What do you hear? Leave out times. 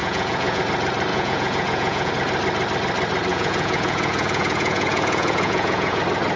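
Tractor engine sound running steadily with a fast, even chug. It starts abruptly and holds an even pace throughout.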